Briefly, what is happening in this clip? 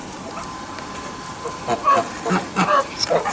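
Domestic white geese honking and cackling in bursts of rapid calls, with short pauses between the bursts.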